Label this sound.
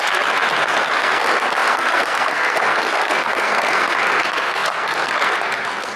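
audience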